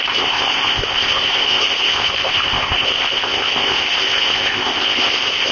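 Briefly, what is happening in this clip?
Choppy lake water splashing and lapping against a small kayak's hull as it is paddled along, a steady run of small irregular splashes.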